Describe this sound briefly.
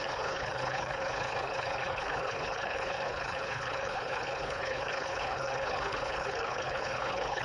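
A Chevrolet Malibu's 1.5-litre turbocharged four-cylinder engine idling steadily on its first run after a vacuum pump replacement.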